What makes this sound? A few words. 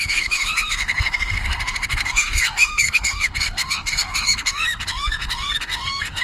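bird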